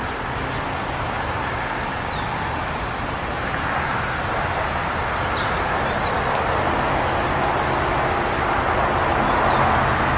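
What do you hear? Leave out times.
Steady road traffic noise.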